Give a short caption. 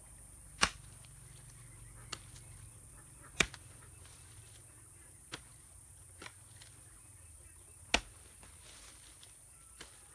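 A hoe blade chopping into red clay soil.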